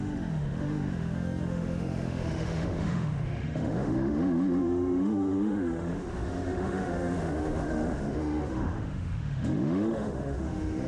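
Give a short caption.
Motocross bike engine heard from on board, revving hard and shifting as it laps the track: the pitch climbs in repeated surges and drops back, again and again, as the rider accelerates out of corners and backs off into them.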